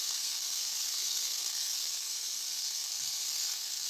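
Diced vegetables (corn, peas, carrot and capsicum) sizzling in hot oil in a frying pan as they are sautéed and stirred: a steady hiss.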